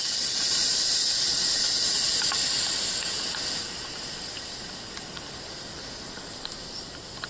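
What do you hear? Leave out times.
Tyres hissing on a wet road.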